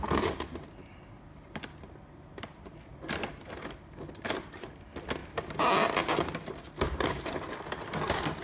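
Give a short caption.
Clear plastic blister tray and plastic bag crinkling and clicking as they are handled, in irregular bursts.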